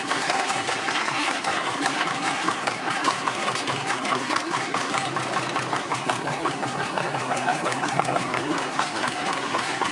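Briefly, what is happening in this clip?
1928 HSCS K35 tractor's single-cylinder hot-bulb engine running steadily with an even beat, the tractor moving slowly under its own power.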